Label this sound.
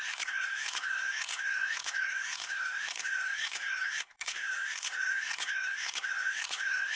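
clicking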